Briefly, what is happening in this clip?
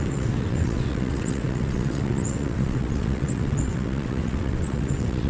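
Winter outdoor ambience.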